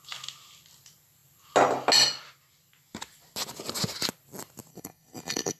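Ceramic plate knocking and clinking against a wooden table as it is handled: two loud, ringing knocks about two seconds in, then a run of lighter clatters.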